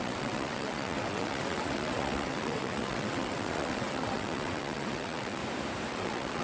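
Steady rushing of a fast, muddy river in flash flood.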